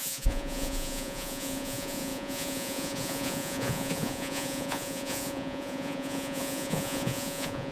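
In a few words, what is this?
sandpaper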